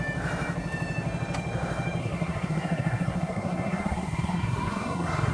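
Yamaha R15 V3's 155 cc single-cylinder engine running at low revs as the motorcycle rolls off slowly, with a gentle rise in engine speed about four seconds in.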